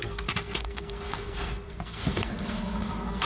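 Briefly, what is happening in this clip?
Scattered clicks, knocks and rustles of someone moving about and handling things in a small room, over a steady low hum.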